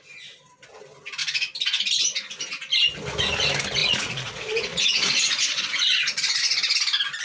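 A colony of budgerigars chattering and squawking, a dense, continuous high-pitched twittering that starts about a second in and stops shortly before the end.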